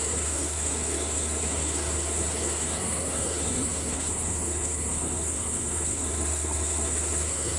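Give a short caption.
Baker Model 3665D portable bandsaw mill running steadily, its band blade sawing lengthwise through a squared log, with an even hum and a high hiss.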